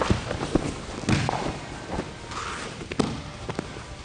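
Bare feet stepping and shuffling on foam grappling mats during a double leg takedown, with sharp slaps and thuds as one man is lifted and brought down onto the mat. The two loudest impacts come about a second in and about three seconds in.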